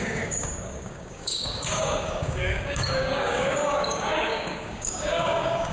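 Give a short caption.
Volleyball rally in an echoing gym. The ball is struck by hands and arms in sharp slaps.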